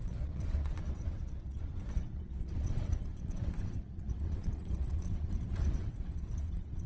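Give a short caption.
Vehicle driving along a corrugated dirt road: a steady low rumble of engine and tyres with irregular knocks and rattles over it.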